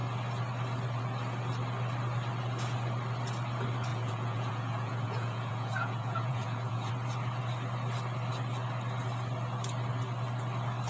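A steady low hum with an even whirring haze, like a running appliance motor, unchanged throughout, with a few faint ticks and scrapes from a knife peeling a bottle gourd.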